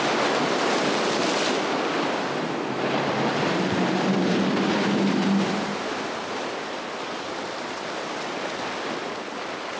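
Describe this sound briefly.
Waves breaking and surf washing through an ocean inlet, with wind on the microphone.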